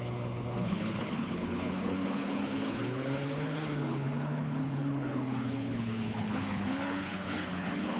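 Several racing car engines running together at high revs, their pitches rising and falling as they rev and shift, the cars not yet in sight.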